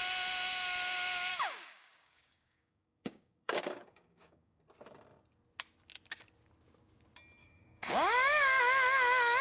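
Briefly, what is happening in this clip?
A die grinder with a cutting burr spins at a steady high whine.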